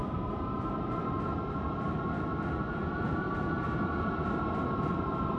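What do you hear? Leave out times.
An industrial drone from the concert PA: a broad low rumble under two steady high tones that waver slowly in pitch together, with a faint regular pulse, swelling slightly louder.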